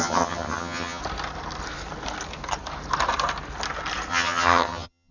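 Fishing boat's engine running with a steady low hum and a dense mechanical rattle; it cuts off suddenly about four and a half seconds in.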